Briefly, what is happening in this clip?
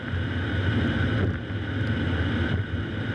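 Car driving along a road, picked up by a camera mounted low on the outside of the car: a steady rumble of tyre and road noise, with wind buffeting the microphone.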